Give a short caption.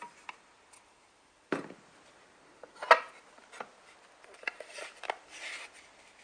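Wood being hand-sanded with sandpaper and handled: short scratchy rubs and light clicks.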